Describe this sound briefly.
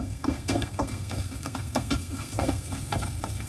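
Minced ginger sizzling in hot oil in a wok while a spatula stirs it, scraping and clicking against the pan.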